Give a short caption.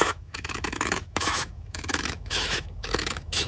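Scissors cutting through a sheet of paper.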